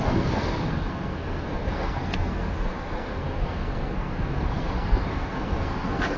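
Steady wind noise buffeting the microphone, with waves lapping on open water.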